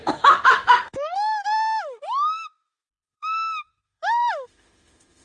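A dog's high-pitched vocalizing: a short rough, choppy burst, then four drawn-out whining howls that rise and fall in pitch, the first the longest, with gaps between them.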